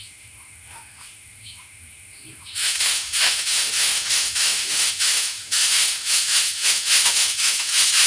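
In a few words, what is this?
hand tool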